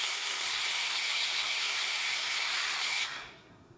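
Theragun percussive massage gun running, very loud and steady, like an electric drill. The noise starts abruptly and stops a little over three seconds in.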